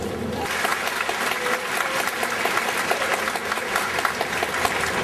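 Large audience applauding in an arena hall. The clapping swells in just under half a second in and keeps up steadily.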